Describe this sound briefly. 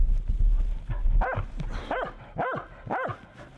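Spitz-type hunting dog barking at a shot capercaillie.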